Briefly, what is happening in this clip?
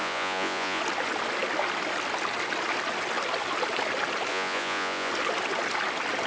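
The Gallatin River running shallow over a rocky bed: a steady rush of flowing water with small gurgles and the odd slightly louder splash.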